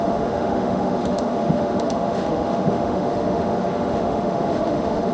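A few faint computer mouse clicks over a steady machine hum.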